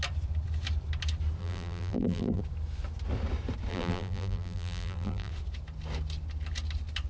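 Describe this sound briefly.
Scattered light clicks, clinks and rustles of hands handling small parts and packaging, over a steady low hum.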